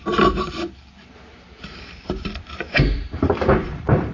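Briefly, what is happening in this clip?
Steel wet cylinder liner going into the bore of a 6.8 litre PowerTech diesel block: a ringing metal clink as it goes in.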